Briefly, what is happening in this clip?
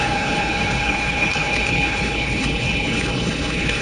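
Steady electrical hum over quiet room noise.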